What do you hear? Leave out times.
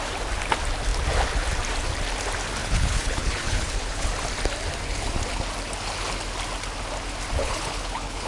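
Wind buffeting the microphone in gusts, over the steady wash of choppy sea water lapping around the raft.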